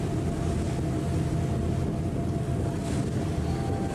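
A passenger ferry's engines run steadily under way, a loud, even low drone, with wind rushing over the microphone.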